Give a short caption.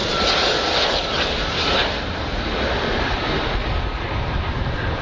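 Boeing 757 airliner's Rolls-Royce RB211 turbofan engines on landing approach.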